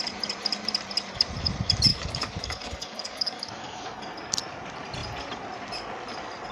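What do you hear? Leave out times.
Lionel G-scale Thomas the Tank Engine toy train running on its plastic track: a steady motor whir with rapid, regular ticking from the wheels and gears.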